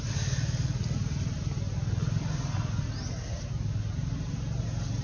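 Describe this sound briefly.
Steady low engine-like rumble of background traffic.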